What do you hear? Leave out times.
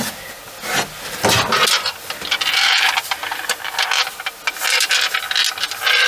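A cloth damp with acetone rubbing in strokes over fiberglass and a plastic inspection-port ring, cleaning the surfaces before sealant goes on. A few knocks and clicks of the plastic ring being handled.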